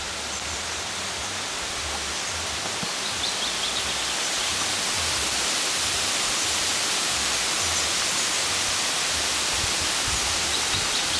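Outdoor ambience: a steady hiss of wind through leaves and grass, with low wind rumble on the microphone. A few faint high bird chirps come and go.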